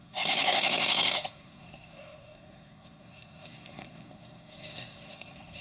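Airsoft rifle firing one rapid full-auto burst about a second long, starting near the start. Fainter rapid airsoft fire is heard near the end.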